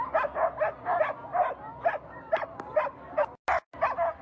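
A team of harnessed sprint sled dogs barking and yipping rapidly, about two to three barks a second, in their eagerness to run while held at the start line. The sound cuts out for an instant a little past halfway.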